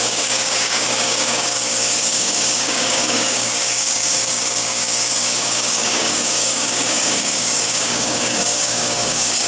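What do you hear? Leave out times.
Pressure washer running steadily, its water jet hissing against the coils and metal chassis of a stripped window-type air conditioner, with a few brief louder spurts.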